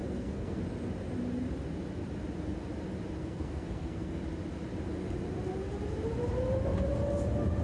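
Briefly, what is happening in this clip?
Boeing 787-8 turbofan engines heard from inside the cabin, spooling up to takeoff thrust.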